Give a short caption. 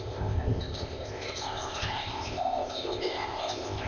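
Basketball bouncing on a hardwood gym floor: irregular dull thuds, some in quick runs, over the voices and shouts of spectators.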